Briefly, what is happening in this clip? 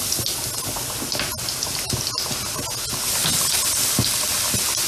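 Battered chicken strips deep-frying in hot oil in a pan.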